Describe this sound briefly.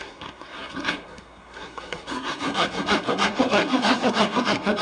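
Japanese-style hand saw cutting a tenon into a wooden lattice bar, in quick repeated strokes.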